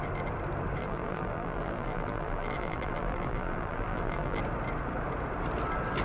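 Steady road noise of a car driving: engine and tyre rumble from a vehicle on the move. Near the end a faint high tone and a click come in.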